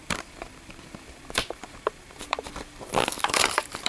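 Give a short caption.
Plastic blister of a Hot Wheels carded die-cast car being pried and peeled off its cardboard backing.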